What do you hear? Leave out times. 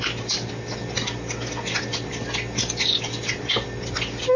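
A person eating balut (boiled fertilized duck egg): chewing.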